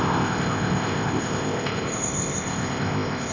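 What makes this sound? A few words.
ambience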